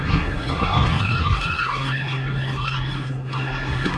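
Spinning reel cranked steadily to bring in a hooked striped bass, a whirring whine that wavers with each turn of the handle, over a steady low hum, with a brief low rumble near the middle.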